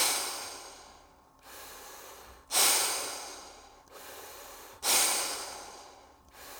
Sound effects > Human sounds and actions
Someone breathing through a respirator.